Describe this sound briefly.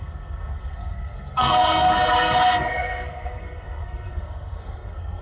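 TasRail TR-class diesel locomotives working a freight train up a grade, a low steady rumble.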